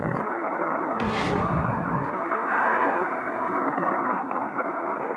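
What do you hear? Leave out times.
Battle sounds of gunfire and blasts over a steady rumbling, hissy din.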